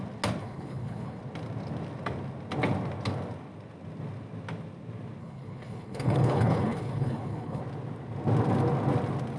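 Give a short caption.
Light rain heard through a window: irregular ticks of raindrops striking the glass and sill, with longer swells of faint city noise.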